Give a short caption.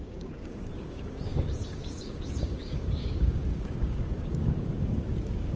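Steady rain falling.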